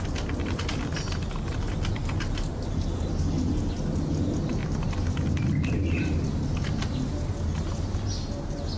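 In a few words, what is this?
keyboard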